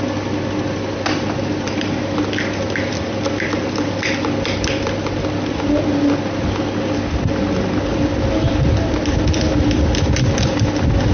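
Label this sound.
table fan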